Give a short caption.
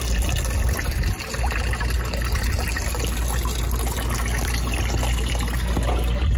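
Water trickling and lapping at a moored boat's hull, over a low steady rumble.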